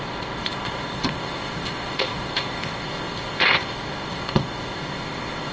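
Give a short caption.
Small plastic bottles and caps clicking and tapping against each other and a cardboard box as they are handled; a handful of separate light clicks over a quiet background.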